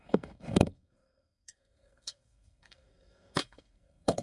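Glass beer bottle's metal cap being knocked and prised against a hard edge to open it: sharp separate clicks and knocks, a few in the first second, single ones in the middle and a quick cluster near the end.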